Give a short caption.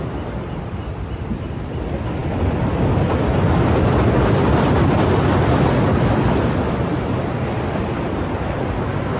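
Ocean surf washing against the boulders of a rock jetty, with wind on the microphone.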